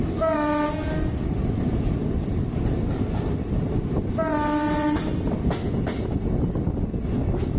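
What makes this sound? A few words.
train horn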